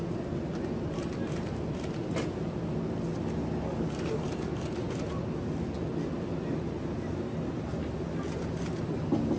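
Steady engine noise: a continuous rumble with a low, even hum and scattered faint ticks, as of machinery running while cargo is unloaded from a parked military transport jet.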